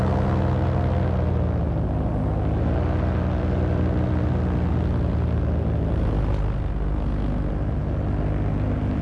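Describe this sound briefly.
Paramotor engine and propeller running loud and steady in flight. The pitch sinks and comes back up several times as the throttle is eased off and reopened.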